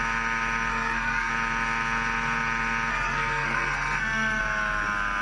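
Sport motorcycle engine running at high, steady revs in sixth gear at speed. About four seconds in, the engine note drops and then keeps sliding lower as the bike slows.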